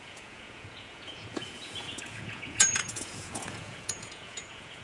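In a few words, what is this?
tent poles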